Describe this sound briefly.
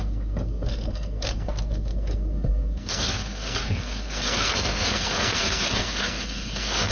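Kitchen cooking sounds. Scattered knocks and clicks of a knife on a wooden cutting board come first.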